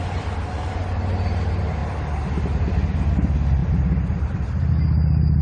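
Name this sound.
freight train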